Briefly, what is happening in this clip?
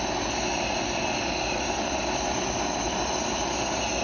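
Dental soldering torch burning steadily with an even rushing noise, its flame heating a gold bridge in soldering investment before the solder is fed in.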